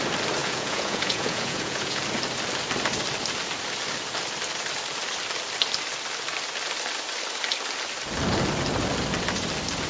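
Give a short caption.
Steady rain falling on a hard surface, with scattered drop splashes.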